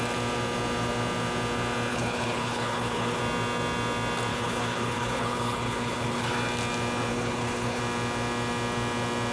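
Steady electrical mains hum: a constant low buzz with a stack of evenly spaced overtones, with a couple of faint ticks near the middle.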